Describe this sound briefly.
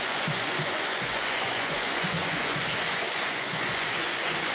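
Audience applauding steadily: a long ovation.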